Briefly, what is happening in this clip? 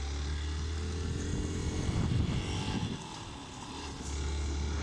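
Motorcycle engine running while the bike rides along.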